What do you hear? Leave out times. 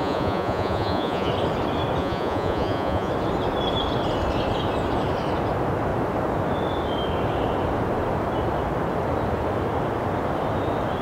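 Birds chirping and twittering in short scattered bouts over a steady background noise.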